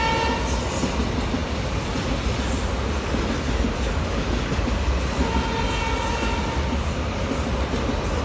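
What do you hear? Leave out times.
Container freight wagons rolling past close by: a steady rumble and clatter of wheels over the rails, with scattered brief high-pitched wheel squeals.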